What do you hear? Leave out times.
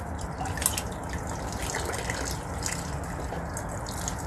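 A thin stream of tap water trickles and splashes into a metal pot of water as tomatoes and green peppers are rinsed by hand, with steady dripping.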